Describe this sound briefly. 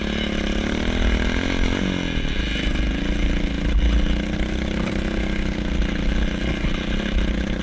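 A small off-road engine running.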